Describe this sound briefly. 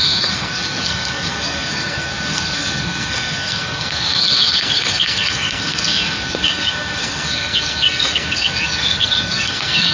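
Birds singing in open country.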